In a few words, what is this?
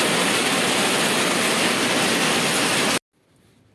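rain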